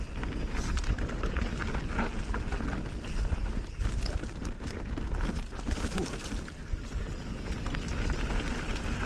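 Canyon Spectral 29 full-suspension mountain bike riding down a dirt singletrack, heard from a chest-mounted camera: steady tyre noise on dirt and leaves with frequent rattles and knocks from the bike, over a low rumble of wind on the microphone.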